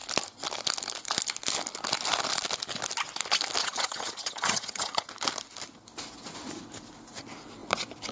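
Foil trading-card pack wrapper crinkling and tearing as it is ripped open by hand, a dense crackle that dies down about five and a half seconds in.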